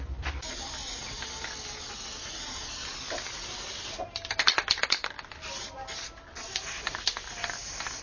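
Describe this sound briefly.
Aerosol spray can hissing in long sprays with short pauses, coating a finished axe head and handle.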